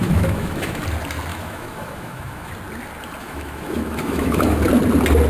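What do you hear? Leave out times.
A toilet flushing: water rushing and swirling in the bowl as it drains.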